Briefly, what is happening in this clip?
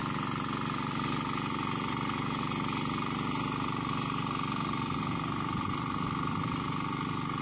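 Yanmar 12 hp single-cylinder diesel engine of a turtle-type hand tractor running steadily under load as it pushes through deep rice-paddy mud.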